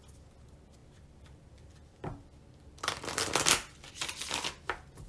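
Tarot deck being shuffled by hand: a tap of cards, then a quick dense flurry of shuffling just after two and a half seconds in, the loudest part, followed by a shorter run of shuffling and another tap.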